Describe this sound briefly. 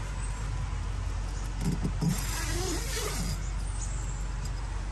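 A car on the move: a steady low rumble of engine and road noise.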